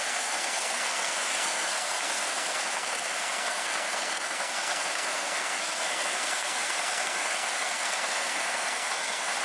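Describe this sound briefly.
1924 Wood Brothers grain thresher running steadily under load while threshing grain, driven by a tractor engine through a long flat belt.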